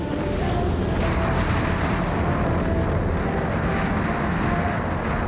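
Motorcycle riding, with steady heavy wind noise buffeting the microphone over the running engine.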